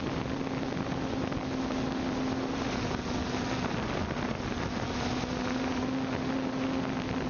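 DJI F550 hexcopter's six electric motors and propellers humming at a steady pitch, which shifts slightly about halfway through, over wind noise on the onboard microphone.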